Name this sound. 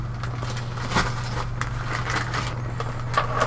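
plastic bag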